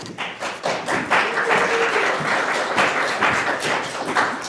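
A small audience clapping. It builds within the first second and thins out near the end, finishing with a last few claps.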